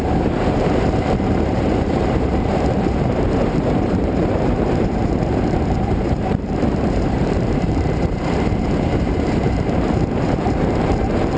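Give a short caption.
Motorbike cruising along a road, heard from a camera mounted on the bike: a steady engine drone buried in a dense, even rush of wind noise on the microphone.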